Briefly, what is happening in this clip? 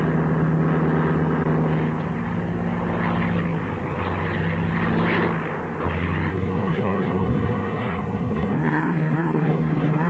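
Single-engine propeller aircraft running steadily in flight.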